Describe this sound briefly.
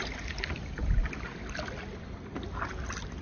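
Kayak paddle strokes in river water: a few irregular splashes as the blades dip and pull, over a steady low water-and-air hiss.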